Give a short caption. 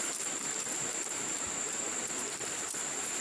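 Steady high-pitched insect drone.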